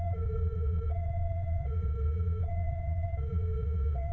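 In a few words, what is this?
crossing siren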